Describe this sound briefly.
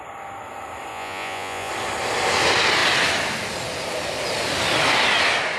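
SRT high-speed train running at about 300 km/h and passing close by.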